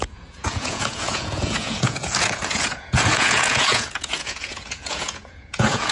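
Crumpled brown kraft packing paper rustling and crinkling as it is handled and pulled out of a cardboard box, loudest about halfway through.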